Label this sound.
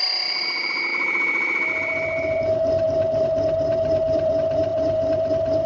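lathe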